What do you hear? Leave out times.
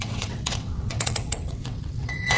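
Small cordless drill run slowly in short spurts, turning a thread tap to chase factory threadlocker out of driveshaft-flange bolt holes.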